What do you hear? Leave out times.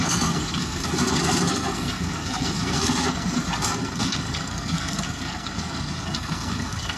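Diesel tractor engines, the nearest a Massey Ferguson 241 DI, running steadily under load as they pull rotavators through the soil.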